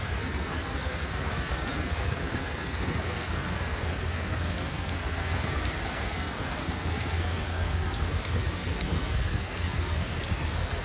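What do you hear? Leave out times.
Heavy rain pouring steadily onto a street and tree leaves in a dense, even hiss.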